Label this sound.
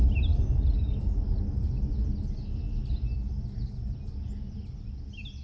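birds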